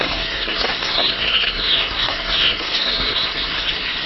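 Small birds chirping: a scatter of short, high twitters and chirps over a faint background hiss.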